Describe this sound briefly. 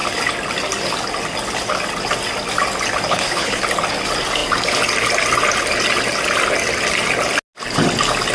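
Small tabletop waterfall fountain running: water pouring in two thin streams from its bowls into a pebble-filled basin, a steady trickling splash.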